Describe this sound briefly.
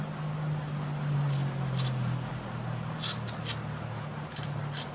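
Cutter blade scraping and nicking the worn rubber sleeve of an HP LaserJet 2015 printer pressure roller, scattered light scrapes and ticks, as the damaged rubber is cleaned off.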